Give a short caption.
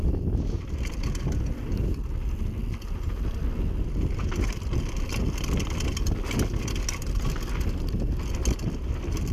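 Mountain bike tyres crunching over a dry dirt and gravel trail on a fast descent, with a steady low rumble and constant rattling and clicking from the bike over the bumps.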